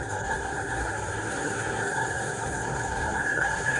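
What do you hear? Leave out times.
Dirt-track race car's engine heard from on board, running steadily as the car laps the track.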